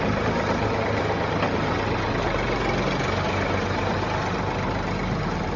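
Heavy engine idling steadily: a continuous low rumble with a hiss over it and no change in speed.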